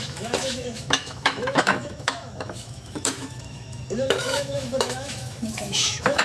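Plates and glass bowls clinking and knocking on a table as dishes of food are picked up and moved about, a string of short irregular clinks and knocks.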